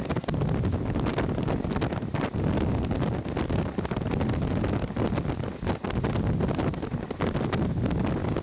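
Wind buffeting the microphone from a moving train, over the low, steady rumble of the train running along the track.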